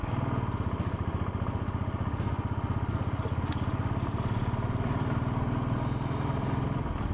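Motorcycle engine running steadily while the bike rides along, a rapid, even beat of exhaust pulses heard from the rider's seat.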